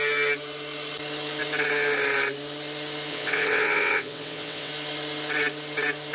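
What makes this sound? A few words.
angle grinder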